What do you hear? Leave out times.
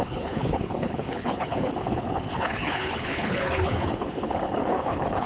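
Wind rushing over the microphone with steady road and engine noise from a moving two-wheeler.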